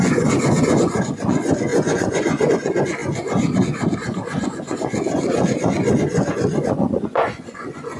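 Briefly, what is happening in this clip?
Wax crayon rubbed back and forth over paper on a board, a continuous scratchy scrubbing as an area is filled in with colour.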